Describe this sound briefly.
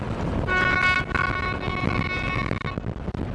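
Wind buffeting the microphone over the rush of water around a container ship's bow wave.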